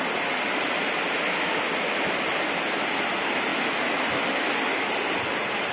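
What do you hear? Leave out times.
A steady, even rushing noise with no breaks or rhythm, like running water.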